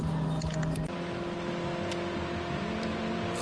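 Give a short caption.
A boat motor hums steadily.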